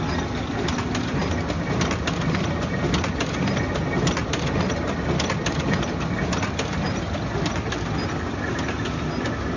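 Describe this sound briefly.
Aster Astronic 150 thread book-sewing machine (gang stitcher) running, a steady mechanical clatter of many rapid small clicks.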